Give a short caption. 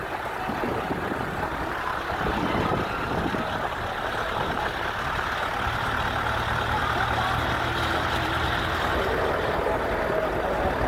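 Steady engine hum and road noise of a moving vehicle.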